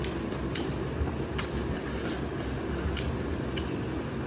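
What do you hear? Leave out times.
Close-miked eating sounds: chewing with many short wet mouth clicks and smacks as a person eats rice and mutton curry by hand.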